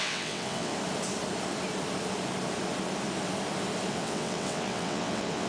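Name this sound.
factory machinery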